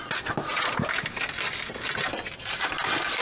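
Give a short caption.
Quick crackling and clicking as a taped paper template is pulled off a wall.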